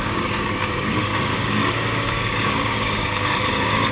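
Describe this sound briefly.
Snowmobile engine running at low speed, a steady drone, with other vehicle engines rising in pitch as they pass now and then.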